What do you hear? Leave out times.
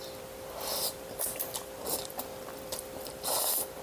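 A person eating noodle soup with chopsticks: chewing and slurping noodles in short, irregular bursts, over a steady low hum.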